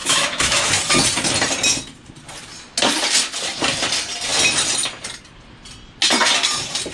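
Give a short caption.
Scrap iron being thrown down onto a metal pile: a near-continuous clatter and crash of metal pieces, with a few short lulls.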